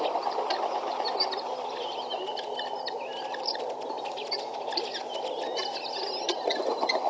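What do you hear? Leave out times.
A flock of helmeted guineafowl chattering and churring together in a dense, continuous rattling chorus, with scattered sharper calls on top.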